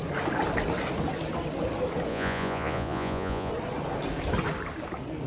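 Water lapping and trickling around a paddled sea canoe gliding through calm water, with small splashes and drips.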